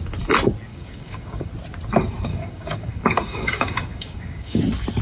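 Metal fork clinking and scraping against a plate: a few sharp clicks, the loudest about half a second in.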